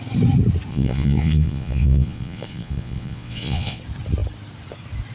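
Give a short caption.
Wind buffeting the microphone in irregular low gusts, over a small motorcycle engine running faintly as the bike pulls away and fades into the distance.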